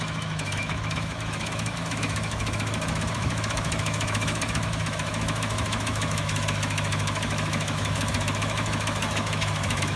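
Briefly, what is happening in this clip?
Small tractor engine running steadily, growing louder as it approaches while pulling a McCormick grain reaper through wheat.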